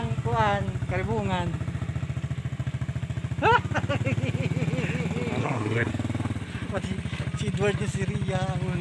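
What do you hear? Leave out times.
A small engine running steadily with an even low rumble, with people's voices talking over it at several points.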